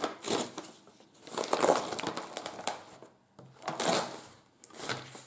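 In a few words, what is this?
paper packaging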